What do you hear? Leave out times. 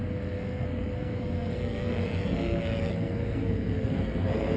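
Walkera V450D01 450-size electric RC helicopter in flight, its brushless motor and rotor head giving a steady whine.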